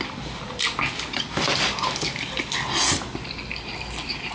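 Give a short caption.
A person chewing and biting into breaded fried chicken topped with cheese, sauce and pepperoni: quiet, irregular mouth clicks and smacks.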